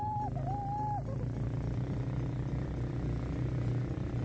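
A motor vehicle engine running steadily with a low, even rumble. In about the first second, two held pitched tones sound one after the other, each about half a second long.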